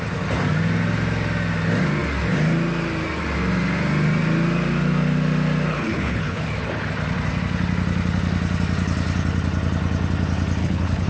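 2016 Polaris Scrambler XP 1000's 952 cc parallel-twin engine revved up and down a few times, the last rev held for a couple of seconds. It drops back to a steady idle about six and a half seconds in.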